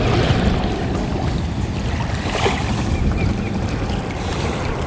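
Steady low wind rumble on the microphone, with a couple of faint clicks near the end as pliers work the lure's hook out of a snook's mouth.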